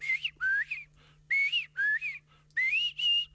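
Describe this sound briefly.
Northern bobwhite quail calling.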